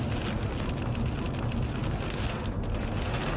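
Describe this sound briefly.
Steady, loud rushing noise with a heavy low rumble: wind and road noise in a moving car.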